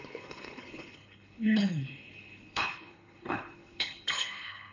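Slurping the last of the soup broth from a bowl, followed by a voiced 'ahh' that falls in pitch. Then a spoon clinks sharply against the ceramic bowl three times as the bowl is set down.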